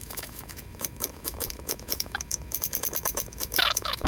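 Chef's knife dicing a red onion on a wooden cutting board: a run of quick knife taps that starts about a second in and comes fastest a little past the middle.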